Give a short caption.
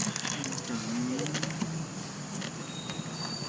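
Forest ambience: a steady high insect hum with a few faint bird notes.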